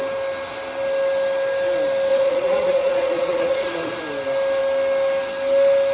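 Steady whine of an electric motor like a vacuum's, holding one pitch and swelling briefly near the end, with faint voices underneath.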